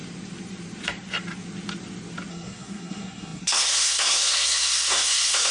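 Chickpeas frying in olive oil in a pan: a steady sizzle that starts abruptly about two-thirds through. Before it there is a faint hum and a few light knocks, one louder knock about a second in.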